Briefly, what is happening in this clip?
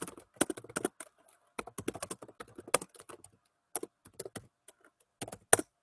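Typing on a computer keyboard.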